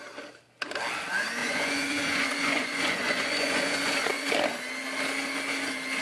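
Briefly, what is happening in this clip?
Electric hand mixer running with its beaters in a plastic bowl of ice cream, milk and crushed cookies.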